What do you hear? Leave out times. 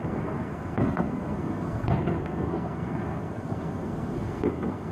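Aerial fireworks display: sharp bangs of shells bursting at irregular intervals over a steady background rumble.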